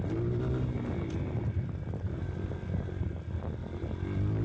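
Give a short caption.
Honda motocross dirt bike engine running under way, its revs rising and falling with the throttle.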